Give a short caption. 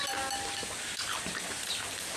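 Rice soaked in hot water being eaten straight from the bowl with chopsticks: chopsticks clicking against the bowl several times.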